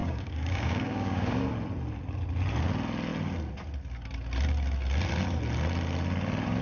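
Ultra4 rock-racing car's engine revving up and back down in repeated short bursts over a steady deep idle as it crawls up over boulders.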